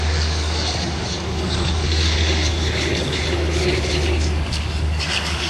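Wind rumbling on the microphone: a steady low roar with a faint hiss above it.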